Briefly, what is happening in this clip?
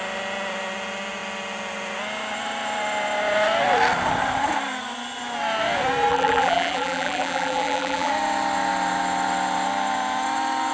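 Brushless electric motor and propeller of an FPV model aircraft in flight, heard from on board: a steady buzzing whine whose pitch steps up and down with the throttle, swooping sharply a couple of times, over a rush of air.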